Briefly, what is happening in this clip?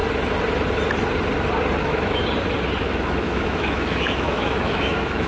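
Steady outdoor background: a low rumble like distant traffic, with a faint steady hum and faint indistinct voices.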